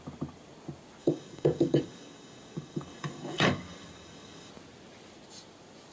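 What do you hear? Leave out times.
A clear acrylic stamp block tapped on an ink pad and pressed onto paper on a tabletop.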